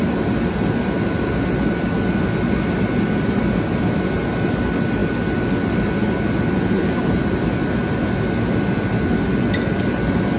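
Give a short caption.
Steady blower-like drone of a running machine with a faint constant whine, and a few light metallic clicks from a socket and extension working on bolts under the car.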